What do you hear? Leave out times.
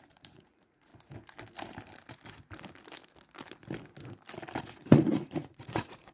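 Plastic wrapping on a DVD case being crinkled and torn off by hand, in irregular crackles.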